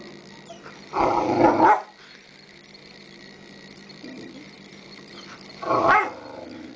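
Rhodesian Ridgeback puppy barking and growling in rough play, in two short bursts: one about half a second in and another near five and a half seconds in.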